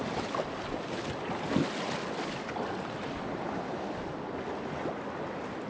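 Steady rush of mountain-river water with wind buffeting the microphone, and one short knock about two seconds in.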